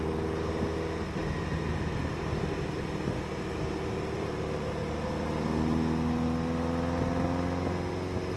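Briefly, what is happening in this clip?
Motorcycle engine running on the move, its pitch rising several times as it accelerates, with stretches where a rushing wind noise covers the engine.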